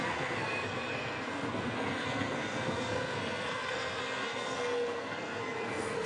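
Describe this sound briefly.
Intermodal freight train's stack and trailer cars rolling past at speed: a steady, loud rumble and rattle of steel wheels on rail, with thin high whining tones from the wheels over it.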